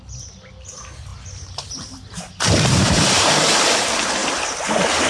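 Water splashing and rushing, starting abruptly and loudly about two and a half seconds in and then running on steadily; faint high chirps are heard before it.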